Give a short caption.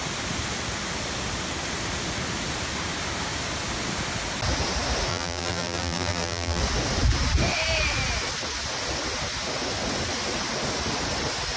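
A large waterfall heard from close to its base: a steady rush of falling water and spray.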